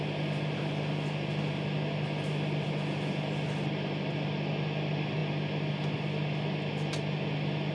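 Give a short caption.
A steady low electrical-sounding hum under an even hiss of static.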